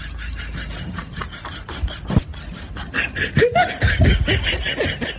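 A person laughing under their breath in short breathy snickers, with a few louder voiced laughs about three and a half to four and a half seconds in.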